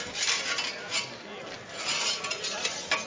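Swords and bucklers clashing in a sword-and-buckler bout: an irregular run of sharp metallic clinks and clanks, several close together at times.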